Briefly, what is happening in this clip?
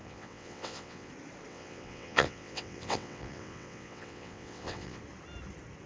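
Steady wind and sea noise, broken by several sharp knocks and clunks of gear being handled close to the camera.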